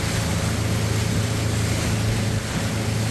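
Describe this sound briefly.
Motorboat engine running steadily with a low, even drone while the boat is under way, with water rushing and splashing along the hull.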